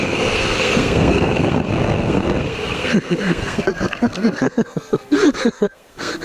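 Wind rushing over a helmet camera and longboard wheels rolling on asphalt at speed. About three seconds in, the roll breaks up into uneven scrapes and knocks as the rider goes down and slides on the road.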